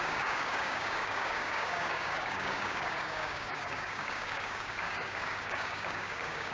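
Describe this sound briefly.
Concert-hall audience applauding, the applause slowly dying away.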